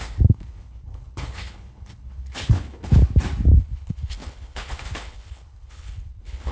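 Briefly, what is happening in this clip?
Plastic wrap and bubble wrap rustling and crinkling as a cardboard parcel is cut open with scissors.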